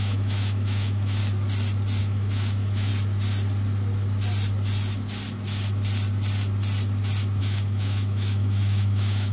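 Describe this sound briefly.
Paint spray hissing steadily onto small silver-painted model parts.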